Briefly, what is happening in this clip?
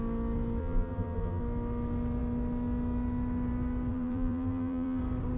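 Toyota Corolla AE101's 4A-GE 20-valve four-cylinder engine under hard acceleration on track, heard from inside the cabin.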